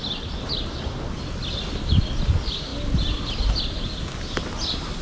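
Small birds chirping, short high chirps a few times a second, over a low outdoor rumble, with one sharp click near the end.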